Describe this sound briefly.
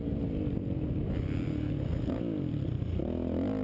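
Yamaha motocross bike's engine ridden hard around a dirt track, revving up and dropping back over and over.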